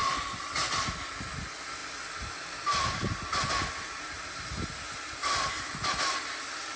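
Steam locomotive working slowly, its exhaust beats coming as pairs of short hissing chuffs about every two and a half seconds, over a low rumble.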